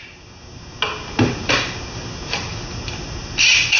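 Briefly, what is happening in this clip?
Irregular short metallic clatters and rattles of tools and sockets being handled and fitted on a lawn mower engine's carburetor mounting bolts. There are about a dozen quick bursts with short pauses between them.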